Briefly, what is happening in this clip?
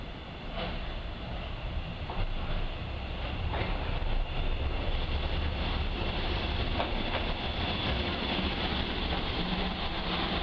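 A Matsuura Railway diesel railcar pulls in along a covered platform.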